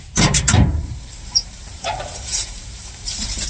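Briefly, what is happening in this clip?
Scattered clicks, knocks and rustling of someone moving about in an old pickup truck's cab.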